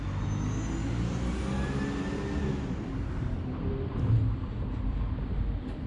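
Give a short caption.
Street traffic: motor vehicle engines passing, over a steady low rumble.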